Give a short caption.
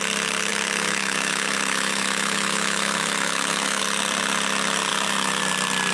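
Stock John Deere garden tractor engine running steadily at an even pitch while it pulls the weight-transfer sled.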